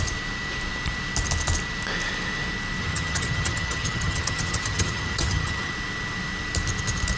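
Computer keyboard being typed on, faint key clicks coming in short irregular runs with brief pauses between them.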